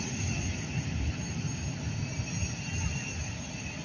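Distant jet airliner's engines during its takeoff roll: a steady low rumbling roar with a thin hiss above it.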